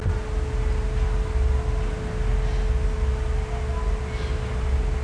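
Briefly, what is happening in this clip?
Steady background hum.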